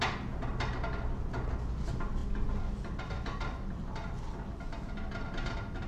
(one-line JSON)
{"title": "Antalgė, Lithuania, abandoned school 2nd floor", "date": "2020-02-24 15:40:00", "description": "in the corridor of the 2nd floor of abandoned school", "latitude": "55.49", "longitude": "25.49", "altitude": "163", "timezone": "Europe/Vilnius"}